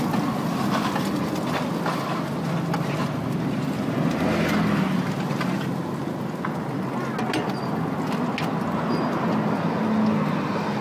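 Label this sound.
street traffic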